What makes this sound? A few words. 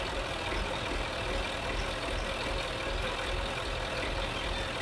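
tractor engine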